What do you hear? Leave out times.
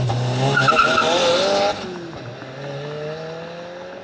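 2022+ Subaru WRX's turbocharged 2.4-litre flat-four held at steady revs by launch control.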